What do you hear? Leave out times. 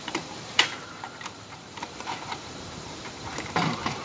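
Plastic clicks and knocks from handling a Simplex horn strobe unit and its wiring.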